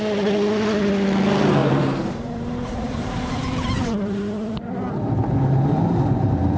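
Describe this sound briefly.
Rally car's turbocharged four-cylinder engine at high revs.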